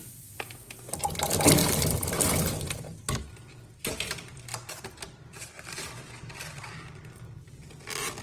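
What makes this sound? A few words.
water tap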